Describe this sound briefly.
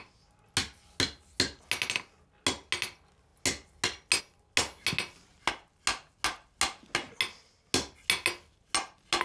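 Hammer forging wrought iron on a steel anvil.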